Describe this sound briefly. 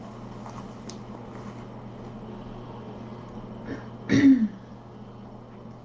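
Steady low hum of room noise.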